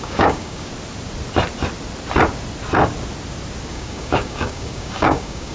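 Boxing-glove punches landing on a wall-mounted striking pad: sharp thuds thrown singly and in quick pairs, about nine in all, with short pauses between combinations.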